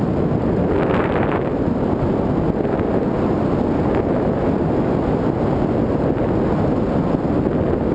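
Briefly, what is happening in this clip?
Airflow rushing over the microphone of a camera mounted on a flying RC model plane: a loud, steady roar of wind buffeting.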